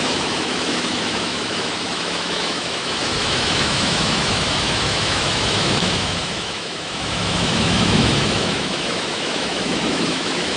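Steady hiss of high-pressure water spray washing down a semi truck at a truck wash, dipping briefly about two-thirds of the way through.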